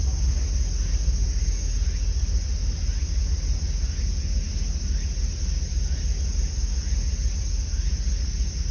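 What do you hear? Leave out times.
Steady high-pitched chorus of insects, with a constant low rumble underneath.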